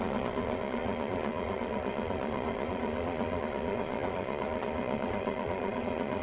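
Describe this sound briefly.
Khind SM506P stand mixer's motor running at a low speed setting with an empty bowl.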